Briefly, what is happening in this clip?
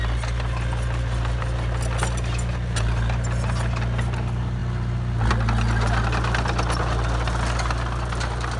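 Komatsu D20A small crawler bulldozer's diesel engine running steadily under load as it pushes soil, with a fine clatter from the steel tracks.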